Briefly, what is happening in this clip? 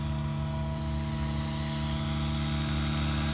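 Align T-Rex 700E electric RC helicopter hovering. Its rotors and motor give a steady hum with a high whine, growing gradually louder as it comes nearer.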